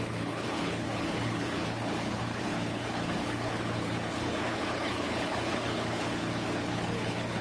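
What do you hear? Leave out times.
Two radial piston engines of a DC-3 Dakota droning steadily, heard from inside the flight deck: a strong, even low hum under a broad rushing noise.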